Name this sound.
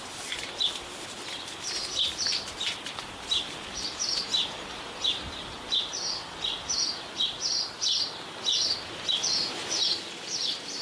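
bird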